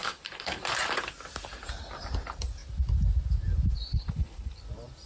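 Light clicks and rustling of handling, then a low wind rumble on the microphone as it moves out through an open window.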